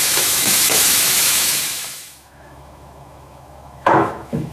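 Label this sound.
wok frying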